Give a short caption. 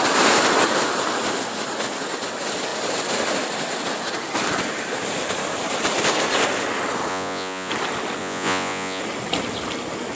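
Ocean surf.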